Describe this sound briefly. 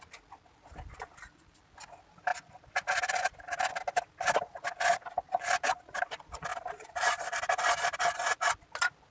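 A small plywood bird box handled by hand: scattered light wooden knocks and clicks.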